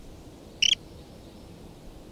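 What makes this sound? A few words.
birds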